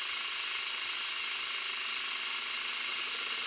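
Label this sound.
lathe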